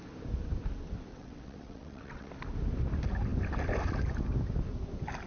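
Shallow water splashing as a small released flathead thrashes at the surface and kicks away, a few short splashes about one and a half and three and a half seconds in. Wind rumbles on the microphone underneath.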